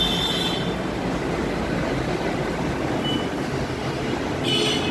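Steady low rumble of outside traffic noise, with two brief higher hissing sounds at the start and again about four and a half seconds in.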